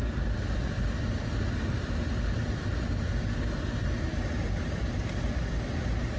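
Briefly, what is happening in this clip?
Steady low rumble inside a moving car's cabin: engine and tyres on a snow-covered road.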